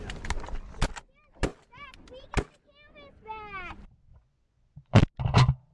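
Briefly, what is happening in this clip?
Shotgun shots fired at canvasbacks passing overhead.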